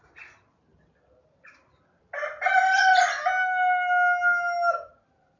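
A rooster crows once, about two and a half seconds long: a rough start that settles into a long held note, dropping slightly just before it cuts off. A few short, faint sounds come before the crow.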